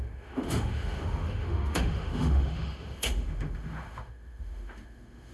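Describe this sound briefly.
Small metal phone-cabinet door in an elevator's operating panel being handled and pulled open: a few sharp clicks and rattles.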